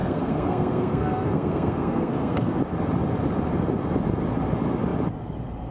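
A crowd of many voices with shouting, over the running noise of a vehicle. About five seconds in it cuts abruptly to a quieter, steady hum of a car driving, heard from inside.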